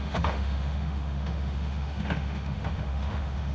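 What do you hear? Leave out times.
A 14-ton tracked excavator's diesel engine runs steadily while its hydraulic grapple handles logs, with a couple of sharp knocks.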